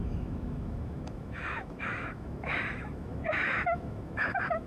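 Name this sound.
breathing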